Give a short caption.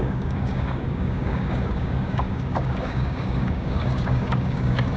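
Wind rumbling on the microphone over water lapping at a kayak hull.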